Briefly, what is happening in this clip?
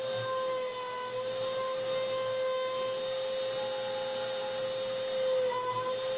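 Wood router spindle on a homemade CNC machine running at high speed with a steady whine while its bit V-carves letters into a wooden sign. The pitch dips briefly a few times as the cut loads the motor.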